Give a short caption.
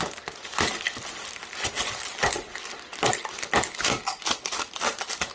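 Clear plastic bag wrapping crinkling and tearing as its tape is cut open with a small blade, in irregular sharp crackles.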